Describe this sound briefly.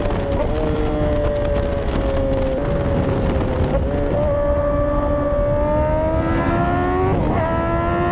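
Kawasaki ZX-10R's inline-four engine pulling hard through the gears.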